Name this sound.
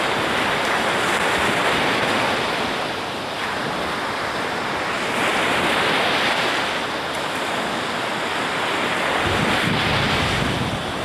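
wind and waves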